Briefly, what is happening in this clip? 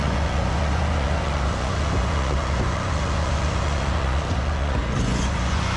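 Pressure washer's engine running steadily at a constant speed, under a loud, even rushing hiss.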